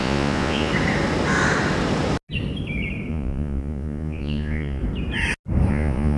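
Outdoor ambience: a steady low background rumble with a few short bird calls, broken twice by brief gaps of silence.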